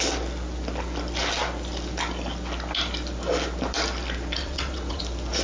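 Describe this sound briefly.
A person biting into and chewing sauce-covered corn on the cob, with irregular crunches and clicks.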